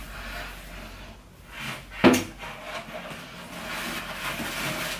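Plastic packaging rustling and crinkling as it is unwrapped by hand, with one sharp knock about two seconds in and the rustling growing busier near the end.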